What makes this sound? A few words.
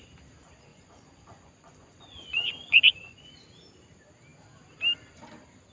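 bulbul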